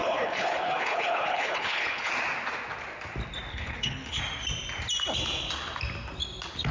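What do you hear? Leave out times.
Table tennis rallies: the plastic ball clicking repeatedly off bats and table, with low thumps between the hits and voices shouting now and then, ringing in a large sports hall.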